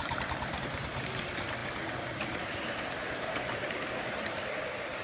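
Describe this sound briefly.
Ride-on miniature Pacific (4-6-2) steam locomotive running past with a rapid, even beat.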